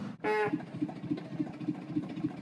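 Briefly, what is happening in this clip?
Narrow-gauge diesel locomotive running along the track, its engine noise swelling with scattered sharp clicks and rattles from the running gear.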